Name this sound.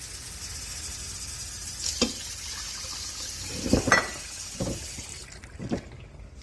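faucet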